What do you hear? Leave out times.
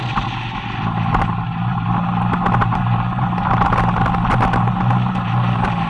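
Motorcycle engine running at fairly steady revs, heard with wind rushing over the onboard microphone and occasional crackles of wind buffeting.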